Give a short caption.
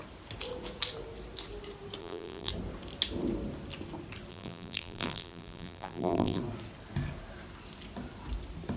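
Close-miked mouth sounds of someone chewing a forkful of Hakka noodles.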